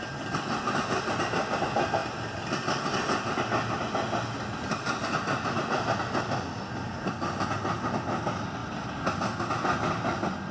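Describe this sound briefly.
Double-stack intermodal freight train rolling past.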